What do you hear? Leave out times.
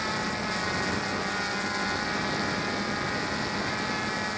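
Multirotor drone's motors and propellers whining steadily, heard close up from the drone's own camera, the pitch shifting as it manoeuvres.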